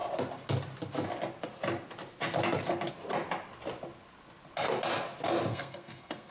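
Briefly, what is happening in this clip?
Hands working a rubber hose sleeve and its clamp loose on an ATV: an irregular run of small clicks, rubs and knocks.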